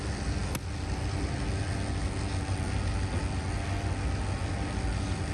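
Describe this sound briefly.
A motor vehicle engine idling steadily.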